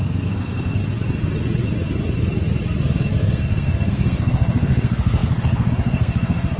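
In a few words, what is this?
engine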